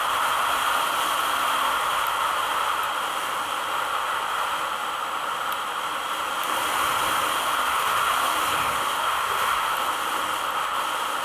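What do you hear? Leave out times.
Steady rushing airflow and hiss on a radio-controlled model plane's onboard camera in flight, swelling and easing gently in level.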